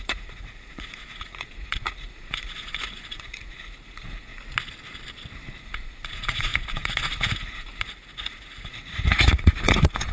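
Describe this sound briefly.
Mountain bike ridden along a snowy forest trail: its tyres roll over snow, with scattered clicks and rattles from the bike.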